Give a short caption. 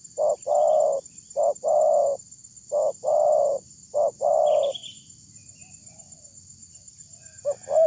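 Spotted dove cooing.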